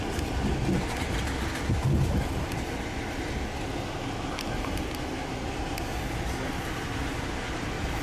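Amtrak passenger train heard from inside the car while under way: a steady low rumble of wheels on track, with a couple of louder low bumps about a half and one and a half seconds in and a few light clicks.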